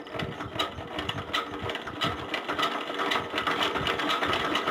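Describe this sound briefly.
Single-cylinder diesel tubewell engine being hand-cranked to start: a rhythmic mechanical clicking and clatter that speeds up and grows louder as the crank is spun faster.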